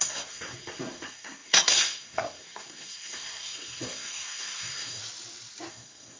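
Metal spoon scraping and knocking against a nonstick frying pan as stir-fried beef and onions are scooped out into a ceramic serving bowl, with a louder clatter about one and a half seconds in. A sizzling hiss from the hot pan runs through the middle and fades near the end.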